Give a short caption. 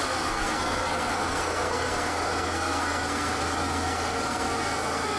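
Car coasting down on a chassis dynamometer's rollers with the clutch engaged after a full-power run.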